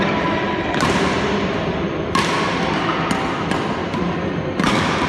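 Badminton rackets hitting a shuttlecock in a rally: four sharp cracks, roughly one and a half to two and a half seconds apart, with a few softer taps between. The strikes echo in a large hall.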